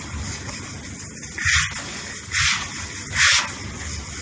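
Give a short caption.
Gloved hands working damp bath bomb powder in a bowl.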